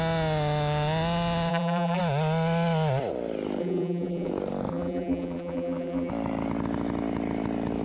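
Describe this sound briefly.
Farmertec G888 two-stroke chainsaw running at full throttle through a log, its high pitch sagging and recovering again and again as the chain bites under load.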